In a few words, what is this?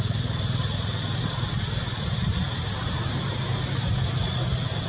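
engine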